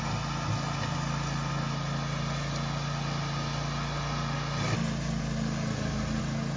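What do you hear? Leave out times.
Meccanica Benassi Fox 110 4WD ride-on brush mower running steadily under load as its cutting deck chops through dense brush. Irregular louder knocks and bursts come through as the blade hits thicker stems.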